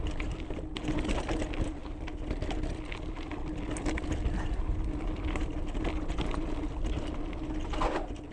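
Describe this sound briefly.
Mountain bike coasting down a rocky dirt trail: the rear freehub buzzes steadily under the crunch of tyres on gravel.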